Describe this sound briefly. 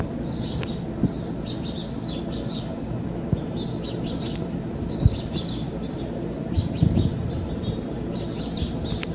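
Small birds chirping in short, repeated bursts over a steady low droning hum.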